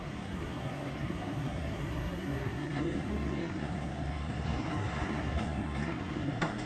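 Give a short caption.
2016 Volvo ECR88D compact excavator's diesel engine running steadily while the boom, arm and bucket are worked on the hydraulics. The engine note swells loudly several times, briefly, as the hydraulics take load.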